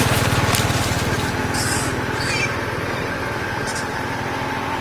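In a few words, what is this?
monkey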